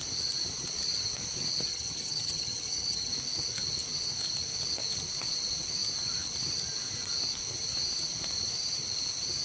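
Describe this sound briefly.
Night chorus of crickets: a high, evenly pulsing trill over a steady higher-pitched drone, with small crackles and pops scattered throughout from a campfire burned down to glowing embers.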